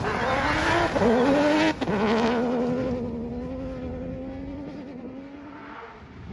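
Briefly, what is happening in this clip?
Off-road rally cars driving hard at speed, engines revving up and dropping back through gear changes.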